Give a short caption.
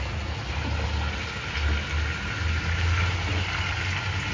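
Marinated chicken pieces sizzling steadily in hot mustard oil and spice paste in a heavy pan as they are stirred, at the low-heat roasting (bhuna) stage where the masala coats the meat.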